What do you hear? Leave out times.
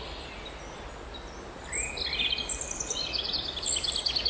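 Forest birdsong.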